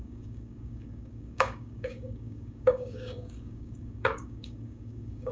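Wooden spatula stirring potato slices in a thick tomato gravy in a frying pan: soft wet squishing, with about five sharp taps of the spatula against the pan, the first about one and a half seconds in.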